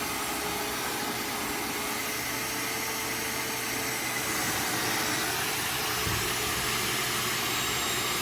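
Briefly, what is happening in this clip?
Shop vacuum running steadily as its hose sucks up the aluminium grinding dust and metal shavings.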